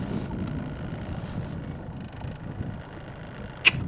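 Small fishing boat under way, its motor humming steadily under wind noise on the microphone. There is one sharp click just before the end.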